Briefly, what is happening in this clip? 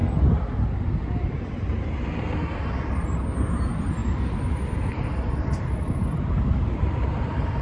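Garbage truck engines running steadily amid yard traffic noise.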